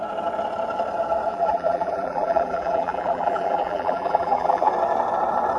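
Class 08 diesel shunter engine sound from a model locomotive's DCC sound decoder, played through its Alz Soundz 42x30x17 onboard speaker as the O gauge model runs along the track. It cuts in suddenly and then runs steadily, with a droning engine note.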